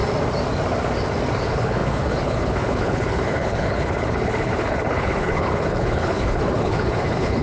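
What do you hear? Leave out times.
Rovan Baja Q 36cc two-stroke gasoline engine running steadily at idle while being broken in.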